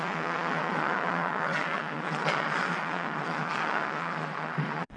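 Steady background noise of a hockey rink during play, with a few faint knocks. The sound cuts off suddenly near the end.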